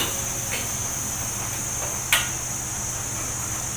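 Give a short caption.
Garlic, shallots, ginger and galangal sizzling in hot oil in a steel wok as they are sautéed.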